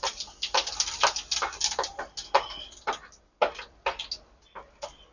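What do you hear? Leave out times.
Cumin seeds crackling and popping in hot oil in a kadai.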